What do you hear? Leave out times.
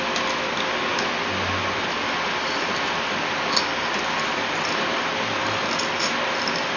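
Induction cooktop running under a pot.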